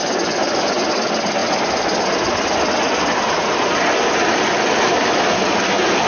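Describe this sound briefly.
Live-steam Accucraft Southern Pacific F4 2-10-2 model locomotive running under steam, a rapid even chuffing with steam hiss.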